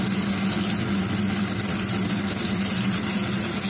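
Lamprey pieces frying in oil in a pan, with a steady sizzle and a steady low hum under it.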